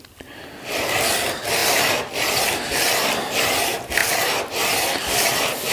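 Back of a steel wood chisel rubbed back and forth on 100-grit sandpaper on a flat board, in a steady run of strokes starting about a second in. The chisel's back is being flattened and its protective coating ground off.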